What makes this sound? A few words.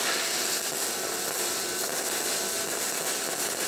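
welding arc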